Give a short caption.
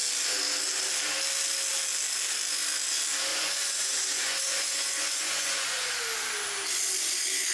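Electric angle grinder with a flap disc grinding a steel blade held in a vise: a steady high motor whine over a grinding hiss.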